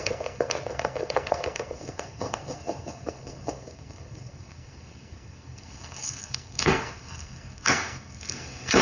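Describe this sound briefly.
Orange slime full of foam beads being stretched and kneaded by hand.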